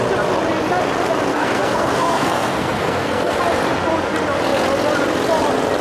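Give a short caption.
Several small stock-car engines running together and revving up and down, with voices over them.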